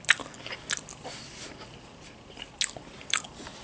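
Close-miked chewing of a toasted grilled cheese sandwich: a person's mouth working the food, with several sharp, crisp crunches and clicks, the loudest about a second in and twice near the end.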